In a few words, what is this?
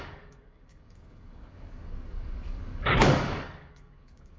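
rifle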